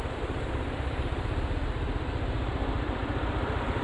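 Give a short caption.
Motorcycle and scooter engines idling in stop-and-go traffic.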